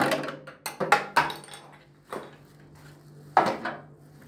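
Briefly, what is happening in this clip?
Hands and a screwdriver working inside an opened washing machine, taking off the detergent drawer's front panel: scattered clicks, knocks and plastic-and-metal clattering.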